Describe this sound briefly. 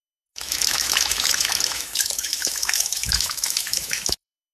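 Rainwater dripping and trickling from a roof gutter and a downpipe outlet in steady rain, a stream of irregular splashing drips.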